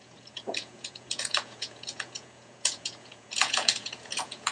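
Buttons and thumbsticks of a handheld game controller clicking and clacking in irregular flurries under rapid thumb presses, busiest a little past the middle.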